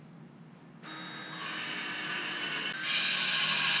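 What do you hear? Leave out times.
Cordless drill spinning a Dremel cutting bit through aluminium angle, a high-pitched grinding whine in several runs with short pauses between them.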